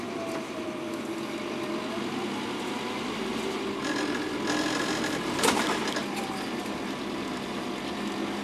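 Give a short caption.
Interior sound of a Scania N230UD double-decker bus on the move.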